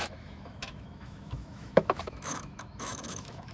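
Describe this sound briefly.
Hand tools working at bolts and a wiring connector inside a car's trunk lid: scattered sharp clicks and knocks of tool on metal and plastic, with short rustles.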